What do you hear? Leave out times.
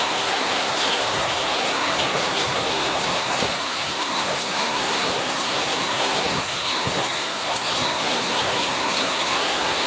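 Heavy rain falling steadily on cars and pavement, an even downpour hiss.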